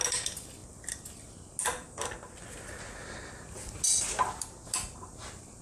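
Irregular sharp metallic clinks and knocks, about seven in all, of an adjustable wrench being fitted and shifted on a K24 engine's camshaft to brace it while the intake cam gear bolt is torqued with a torque wrench.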